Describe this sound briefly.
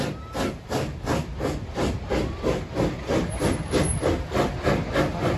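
Steam locomotive pulling away with a train of carriages, its exhaust chuffs growing louder and quickening as it gathers speed.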